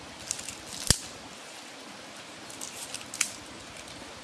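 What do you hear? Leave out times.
Wood cooking fire crackling with sparse sharp pops over a steady hiss.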